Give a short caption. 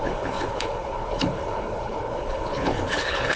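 Hands handling a car door's wiring harness: faint rustling with a few light, sharp clicks of wires and plastic connectors.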